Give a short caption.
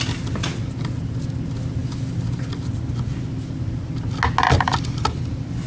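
Small metallic clicks and scrapes of a hand screwdriver tightening crimped fork terminals under a receptacle's screw terminals in a metal electrical box.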